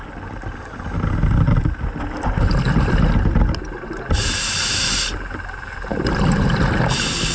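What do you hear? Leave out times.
Scuba regulator breathing heard underwater: short hissing inhalations through the demand valve, three of them, alternating with longer low surges of exhaled bubbles.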